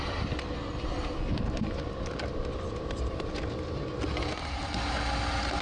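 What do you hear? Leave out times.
Electric heat gun running with a steady blower hum and several constant tones, used to warm protective film as it is peeled off car paint.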